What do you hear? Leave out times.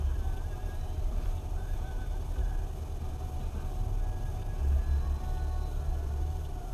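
A 4x4's engine idling with a steady low rumble, heard from inside the cab.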